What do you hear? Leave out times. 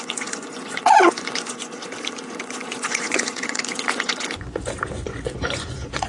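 Bernese Mountain Dog chewing pieces of apple: a long run of small, crisp crunches and mouth clicks.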